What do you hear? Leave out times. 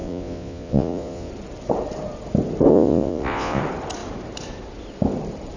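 Distant New Year's fireworks.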